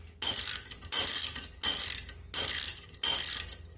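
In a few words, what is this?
ratchet wrench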